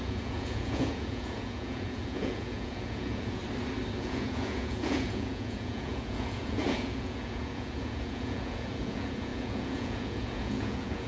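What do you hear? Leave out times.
The Deccan Express Vistadome passenger coach under way, heard from inside the coach: a steady low rumble of the wheels on the rails.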